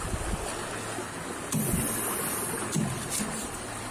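Knife cutting a Spanish mackerel on a boat deck: two sharp knocks of the blade a little over a second apart, about halfway through, with a brief scraping hiss between them and a lighter tap just after. A steady low hum runs underneath.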